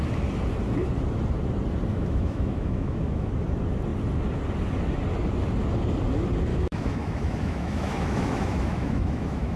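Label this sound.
ocean waves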